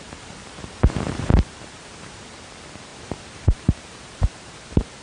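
Surface hiss of an old film print's optical soundtrack running out at the end of the reel, broken by a scattering of sharp pops and clicks. Two of the pops come close together about a second in, and more follow in the second half.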